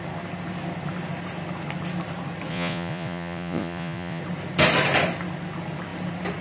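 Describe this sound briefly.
A pot of mung bean stew simmering on the stove, with a steady low hum underneath and a few light clicks.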